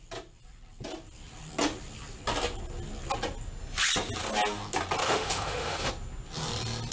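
A few separate plastic clicks, then about three and a half seconds in Beyblade Burst spinning tops, Judgement Joker among them, are launched into a plastic stadium and clatter against each other and the stadium walls in a fast run of clacks and scrapes.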